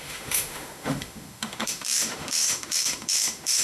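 Screwdriver turning the retaining screw of a euro lock cylinder in a UPVC door's edge. It gives a few faint clicks at first, then from about halfway in a regular run of short, high, rasping ratchet-like clicks about three times a second as the screw is driven home.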